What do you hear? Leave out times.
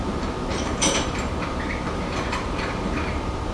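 Scattered light metallic clicks and taps as an Allen key works the screws on a personal watercraft's handlebar clamp, over a steady low background hum.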